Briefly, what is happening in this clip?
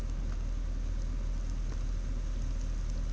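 Car running slowly on a wet road, heard from inside the cabin.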